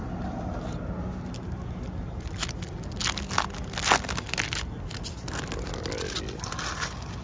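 A foil trading-card pack being torn open and crinkled by hand, in a run of sharp crackles through the middle, over a steady low background rumble.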